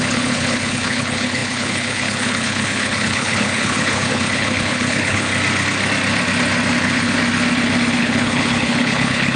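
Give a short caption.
Suzuki GSX-R600 inline-four engine revved a few times.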